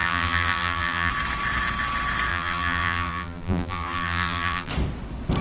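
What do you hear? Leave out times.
LEGO model steam locomotive's electric motor and gear train running, a steady mechanical whir with a high whine and the rattle of the plastic side rods and wheels.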